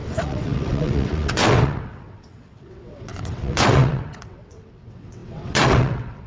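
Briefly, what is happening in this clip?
Gunshots at an indoor shooting range, six in all.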